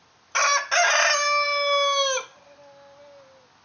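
A rooster crowing once: a short first note, then a long held note that drops in pitch at the end and trails off faintly.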